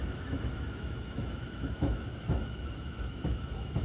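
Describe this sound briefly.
Tobu Railway electric train running through a station, a continuous low rumble with many sharp clacks of wheels over rail joints and points.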